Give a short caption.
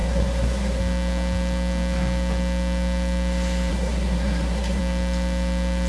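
Steady electrical mains hum on the microphone feed.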